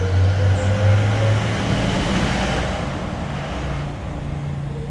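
A motor vehicle on a road: a low engine hum with traffic noise that swells to a peak midway and then eases off, like a vehicle passing.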